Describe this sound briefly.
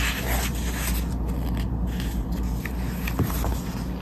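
Pages of a paperback book being turned and smoothed flat by hand: soft, irregular paper rustles and swishes.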